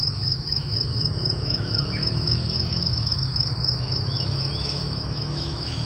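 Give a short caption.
Insects chirring in a steady, fast-pulsing high drone.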